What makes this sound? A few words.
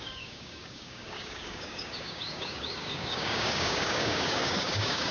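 ocean waves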